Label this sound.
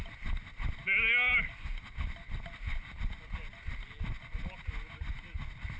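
footsteps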